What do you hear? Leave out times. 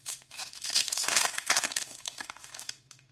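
A foil trading-card pack is torn open and its wrapper crinkled, with the cards handled.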